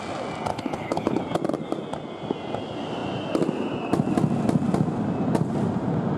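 Aerial display fireworks bursting: a dense run of sharp crackles and pops over a continuous low rumble of shell bursts, growing louder about three seconds in. A faint high whistle slides slowly down in pitch in the middle.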